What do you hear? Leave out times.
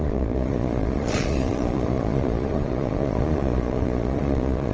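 Steady rumble of a car driving along at speed, engine, tyre and wind noise heard from inside the cabin.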